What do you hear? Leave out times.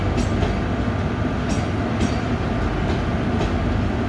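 Rajdhani Express passenger coaches rolling past with a steady rumble of wheels on rail.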